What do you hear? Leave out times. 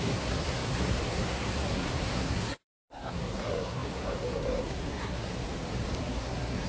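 Steady, loud rush of a large waterfall, the Athabasca Falls.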